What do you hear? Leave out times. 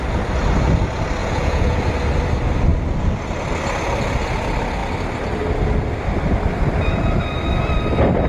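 City street traffic, bus and car engines close by, heard through steady wind rumble on a bicycle-mounted action camera's microphone while riding.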